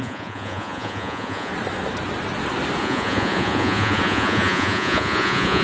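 Road traffic: a motor vehicle's noise building steadily louder over several seconds, after a short low tone at the very start.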